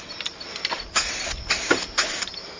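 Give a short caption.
Aerosol spray-paint can spraying steel tubing parts in many short hissing bursts, interrupted by a few sharp knocks as parts and the can are handled.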